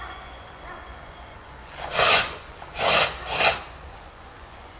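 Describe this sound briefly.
A karateka's sharp, forceful exhalations timed with techniques of the kata Meikyo Nidan.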